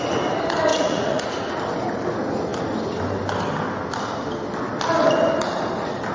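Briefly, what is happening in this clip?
Table tennis rally.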